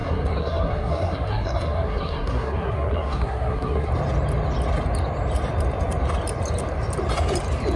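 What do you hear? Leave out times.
Racehorse galloping on a dirt track, its hoofbeats fading as it moves away, over a steady low rumble, with birds chirping faintly.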